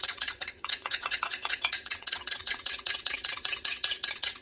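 Metal fork whisking a creamy mayonnaise-based dressing in a small container, the tines striking the sides and bottom in a fast, even run of clicks.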